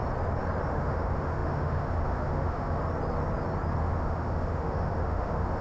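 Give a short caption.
Dead silence.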